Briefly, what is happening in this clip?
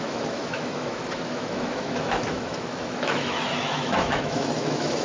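Miele S6 canister vacuum cleaner running steadily as its floor head picks up shredded paper, with short sharp rattles as pieces are drawn up the wand.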